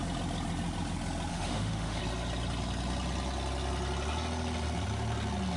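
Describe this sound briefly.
Jeep engine running, revved up and down several times as the Jeep works in deep mud.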